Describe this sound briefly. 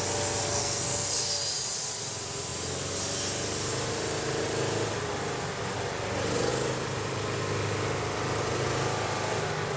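Off-road buggy's engine running steadily while driving, heard from on board.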